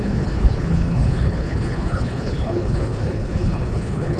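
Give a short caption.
Steady outdoor background noise, mostly a low rumble.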